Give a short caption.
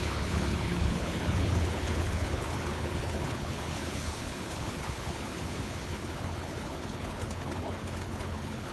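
Steady heavy rain falling on corrugated metal roofs, with a low rumble that swells and fades at times.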